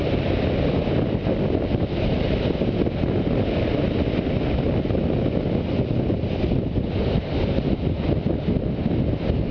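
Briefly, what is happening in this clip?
Suzuki GS500 parallel-twin motorcycle ridden at steady road speed, its engine running under a heavy, steady rush of wind on the onboard camera's microphone.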